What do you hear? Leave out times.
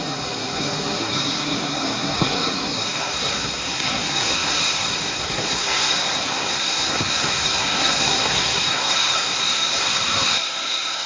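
Jet engines running on an aircraft carrier flight deck: a steady high whine from idling, taxiing F-35C fighters that changes abruptly at several cuts.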